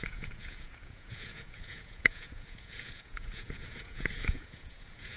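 Cannondale Scalpel 29 mountain bike rolling over dry leaf litter and fallen twigs: a constant rustle and crunch from the tyres, broken by scattered sharp clicks and knocks from twigs and the bike's chain and frame, the loudest about two seconds in and around four and a half seconds in.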